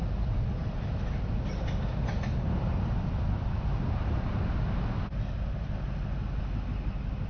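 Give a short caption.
Steady low wind rumble on a microphone held outside a moving car's window, over the car's road noise.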